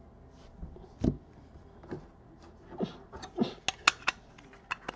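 Hard clear plastic card case being opened and handled over a stack of trading cards: a dull knock about a second in, then a quick run of sharp plastic clicks and taps in the second half.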